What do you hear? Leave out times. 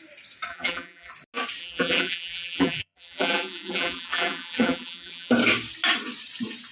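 Aluminium cooking pots and a metal ladle clattering, clinking and scraping as food is mixed and spooned between pots.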